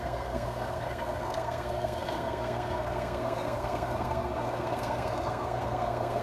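Aquarium filtration equipment running steadily: a constant low hum under an even trickle of moving water.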